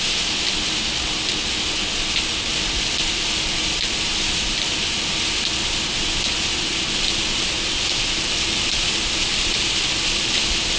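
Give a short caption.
Heavy rain on the windshield of a moving truck: a steady hiss with scattered sharp ticks of drops striking the glass, and a faint low hum underneath.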